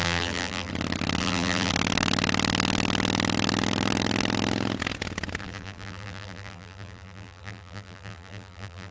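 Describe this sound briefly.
Harley-Davidson Forty-Eight's V-twin through Vance & Hines exhaust pipes while riding. It pulls under throttle with the pitch slowly rising.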